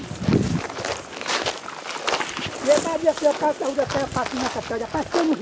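Footsteps walking through dry grass and scrub. A voice talks indistinctly from about two and a half seconds in.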